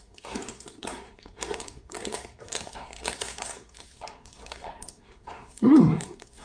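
Plastic snack wrapper crinkling as it is handled, in small irregular crackles. A short vocal sound about five and a half seconds in.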